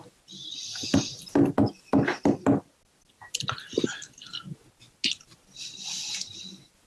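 A quick run of about six knocks and taps between one and a half and two and a half seconds in, with short hissing rustles before and after them.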